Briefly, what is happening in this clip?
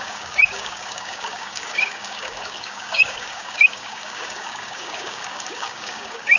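Pied avocet calling.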